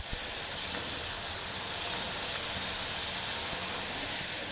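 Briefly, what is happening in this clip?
Marinated chicken pieces deep-frying in hot oil in a kadai, a dense bubbling sizzle.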